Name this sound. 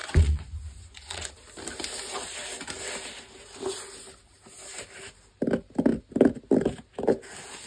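tissue paper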